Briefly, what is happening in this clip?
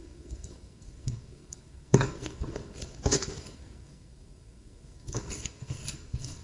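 Slime being stretched and squeezed by hand.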